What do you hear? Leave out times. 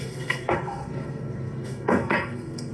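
Metal utensils clinking against a ceramic plate and dish.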